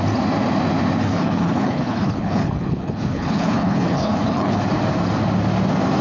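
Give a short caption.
Minami-Aso Railway MT-2000 diesel railcar sounds one short departure horn blast.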